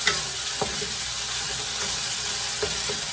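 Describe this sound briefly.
Sliced onions and diced tomatoes sizzling in oil in a nonstick pan, stirred with a wooden spatula that knocks against the pan now and then in sharp clicks.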